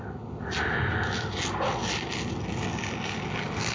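Masking tape being peeled slowly off the edge of damp watercolour paper: a scratchy peeling noise that starts under a second in and keeps going.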